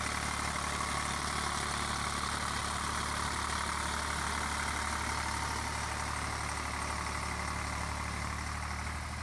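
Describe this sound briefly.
Eicher 485 tractor's three-cylinder diesel engine running steadily under load with a low, even drone.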